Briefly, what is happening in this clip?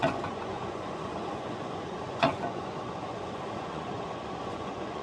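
Steady hiss of pancakes cooking in a hot pan on a gas hob.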